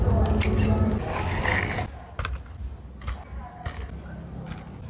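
A single sharp snip of pruning shears cutting a dragon fruit from its stem, with rustling from handling the fruit and a steady high chirring of crickets behind. About two seconds in, the crickets stop abruptly, leaving faint quiet with a few soft ticks.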